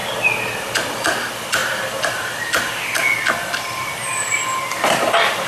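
Light metallic clicks and ticks, roughly two a second and unevenly spaced, from the twin crankshafts and spur-gear train of a hand-built model engine as its flywheels are turned by hand. A louder cluster of clicks comes a little after four and a half seconds in.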